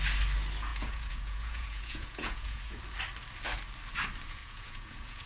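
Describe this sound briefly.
Bread slices frying lightly in olive oil in a stainless steel pan: a faint, steady sizzle with scattered soft clicks and knocks.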